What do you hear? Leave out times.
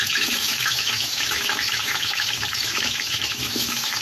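Crackling and spitting from a pot of oil heating over a wood fire.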